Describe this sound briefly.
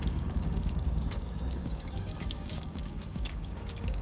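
Water spurting and spattering from a step-on dog water fountain as a puppy presses the paw pedal and drinks at the stream, with many small irregular splashes and drips over a low steady rumble.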